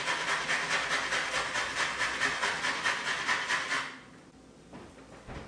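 Carrot being grated on the fine side of a stainless box grater: quick, even rasping strokes, about five a second, that stop about four seconds in.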